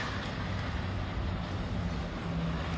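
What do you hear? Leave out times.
Livestock truck loaded with pigs driving past.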